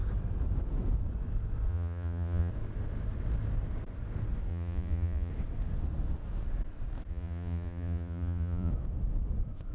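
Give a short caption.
Steady wind rush on the microphone over a motor scooter's engine while riding.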